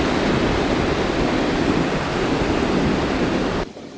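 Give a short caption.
Wind buffeting the microphone of a camera on a Jeep.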